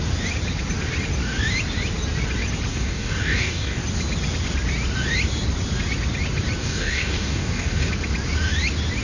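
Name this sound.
animal chirps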